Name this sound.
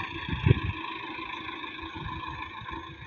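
tractor engine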